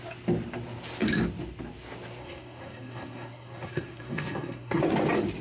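Knocks and scrapes of sheet metal as a furnace heat exchanger is worked loose inside its cabinet, still catching on something. A sharper knock comes about a second in and a cluster of knocks about four and a half seconds in, over a faint steady hum.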